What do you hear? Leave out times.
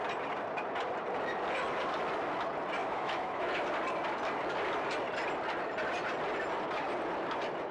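Narrow-gauge sugarcane railway wagons rolling past close by during shunting, their wheels clattering steadily over the rails with many short metallic clicks and clanks.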